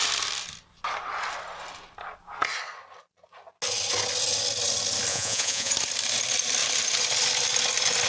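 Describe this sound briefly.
Small battery motor and gear train of a Meccano model lawn mower running, a steady buzzing rattle.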